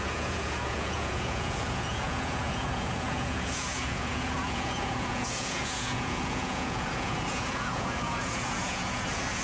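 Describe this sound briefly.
Loram rail grinder train's air horn sounds three blasts, long, short and long.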